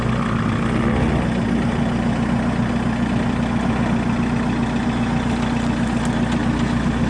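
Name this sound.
car engine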